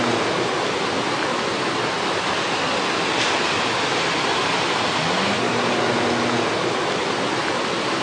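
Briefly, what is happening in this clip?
Steady outdoor hiss of storm-weather ambience, fairly quiet.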